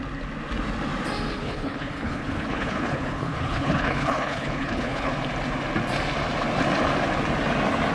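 Jeep Wrangler engine running steadily under load while its tyres churn through muddy water.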